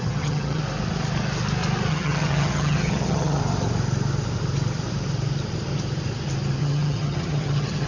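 Road traffic: a vehicle passes, swelling to its loudest about three seconds in and fading again over a steady low hum. A single short high chirp is heard just as the vehicle passes.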